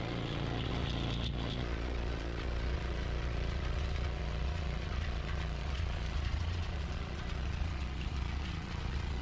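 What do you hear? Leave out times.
Troy-Bilt Pony rear-tine tiller's 5 hp Briggs & Stratton single-cylinder engine running steadily under load as the tines churn soil. It keeps running on its own now that the clogged carburetor main jet has been cleaned out.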